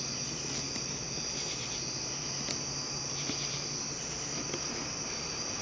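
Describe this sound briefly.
Crickets and other insects chorusing.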